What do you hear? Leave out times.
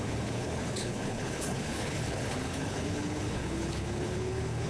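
Isuzu Erga city bus's 7.8-litre 6HK1-TCC turbo-diesel engine pulling the bus along, heard from the front of the cabin.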